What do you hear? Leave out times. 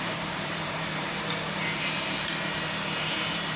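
Woodmaster CNC tenoning machine running with a steady hum.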